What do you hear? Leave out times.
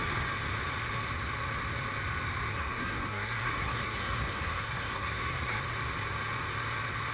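ATV engine running steadily as the quad drives through shallow floodwater, with water splashing and hissing off the tyres.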